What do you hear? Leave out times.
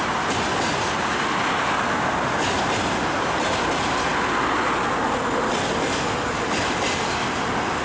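Passenger coaches of a train rolling across a steel truss bridge: a steady loud rumble with wheels clicking over rail joints.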